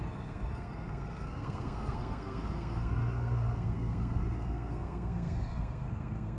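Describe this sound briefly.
Bus engine running as the bus manoeuvres slowly on a dirt track, with tyre and road noise.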